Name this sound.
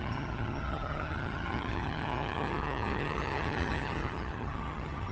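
traffic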